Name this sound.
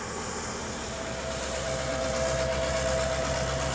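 diesel locomotive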